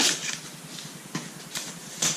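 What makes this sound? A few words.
box cutter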